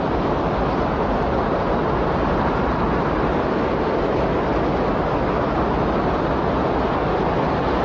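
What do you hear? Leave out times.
Steady rushing noise, even and unbroken, with no swell or fade and no distinct tones: the masking noise track of a subliminal recording.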